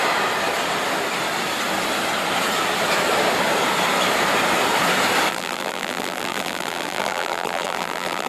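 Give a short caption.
Long freight train of bulk hopper wagons rolling past close by.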